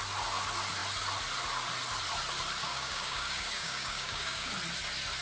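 Hot oil sizzling steadily in a cast-iron frying pan as the last fried meat pies are lifted out, with a low hum underneath.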